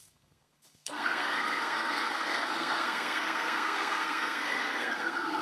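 Hoover Dustette S1122 handheld mains vacuum cleaner, a 150-watt dirty-fan design, switched on about a second in: its motor whine rises quickly to a steady pitch and runs loud. Near the end it is switched off and the whine falls steadily as the motor runs down.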